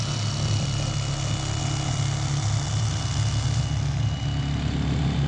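Electric handheld fillet knife running as its reciprocating blades cut along the backbone of a striped bass: a steady motor hum with a high whine above it. The whine dips briefly at the start, and the motor shuts off and winds down at the very end.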